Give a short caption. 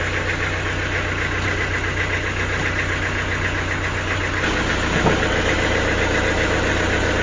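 Band sawmill's machinery running steadily with a rapid, even pulsing, with no cut being made into the log.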